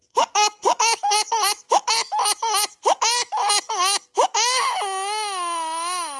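Infant crying: a quick run of short sobbing cries, about four or five a second, then one long wail that falls in pitch and cuts off suddenly near the end.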